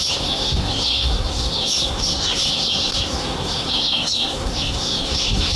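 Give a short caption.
Many small birds chirping busily in the trees, a dense run of quick high chirps that never lets up, with faint low rumbles beneath.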